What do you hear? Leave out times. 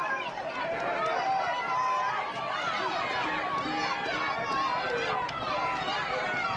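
Many voices calling and talking over one another from players and spectators at an outdoor soccer game, with no single voice clear.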